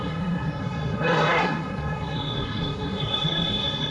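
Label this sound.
horn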